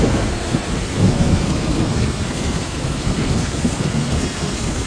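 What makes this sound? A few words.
thunderstorm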